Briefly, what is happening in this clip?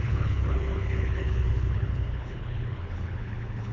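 Street traffic ambience with light traffic.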